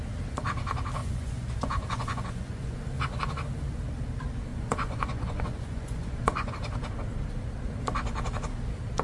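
Short bursts of scratching, roughly one a second, as a coin rubs the latex coating off the number spots of a scratch-off lottery ticket, one spot at a time.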